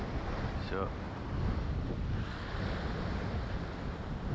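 Ocean surf washing and breaking against the jetty's rocks, with wind rushing over the microphone.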